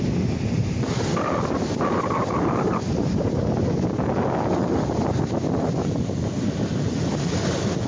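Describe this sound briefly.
Rough sea surf breaking and washing over a concrete seawall and its concrete blocks, a continuous roar of waves with wind buffeting the microphone.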